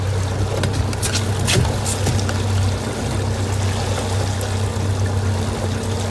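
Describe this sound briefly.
Boat's outboard motor running steadily in gear with a low hum, under the wash of water along the hull.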